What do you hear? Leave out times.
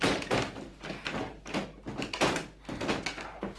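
A sticking wooden window being yanked and shoved, banging and rattling in its frame in a run of irregular knocks, several of them loud. The wood sticks from the damp.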